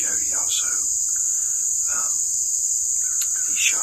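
Steady high-pitched drone of an insect chorus in woodland. Near the end there is one short, sharp click.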